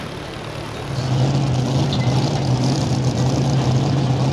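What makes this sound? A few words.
tractor engine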